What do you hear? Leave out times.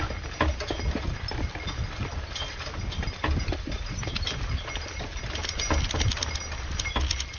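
A team of two horses walking in harness: hooves clopping and harness clinking over a steady low rumble.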